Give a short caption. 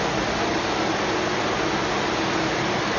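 Hydroelectric turbine running, heard from inside the turbine pit beside its main shaft: a loud, steady rushing noise with a constant mid-pitched hum.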